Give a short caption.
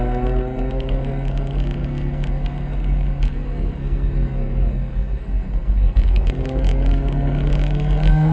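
Lotus Exige S240's supercharged 1.8-litre four-cylinder engine, heard from inside the cabin, pulling hard.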